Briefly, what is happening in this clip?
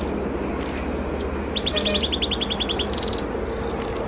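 Common tailorbird chirping.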